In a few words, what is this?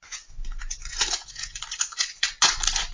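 card pack wrapper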